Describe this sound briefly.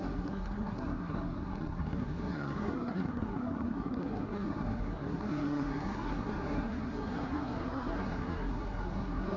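Datsun 510 race car's four-cylinder engine heard from inside the cockpit, running hard at high revs.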